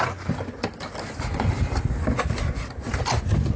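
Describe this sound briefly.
Cardboard box being opened by hand: irregular rustling, scraping and clicks as the flaps and packaging are pulled open.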